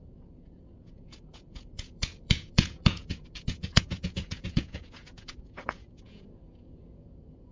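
Stone pestle pounding lemongrass and shallots in a stone mortar. The sharp knocks start about one and a half seconds in and come several a second for about three seconds, then two more follow after a short pause.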